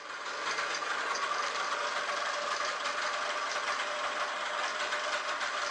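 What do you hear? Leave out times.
Victoria Vicky IV moped's small single-cylinder two-stroke engine idling steadily.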